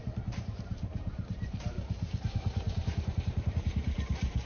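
Mahindra Thar SUV's engine running steadily, an even low pulsing beat at about ten pulses a second that grows gradually louder.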